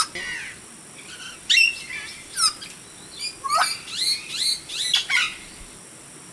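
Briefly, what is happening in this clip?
Birds calling.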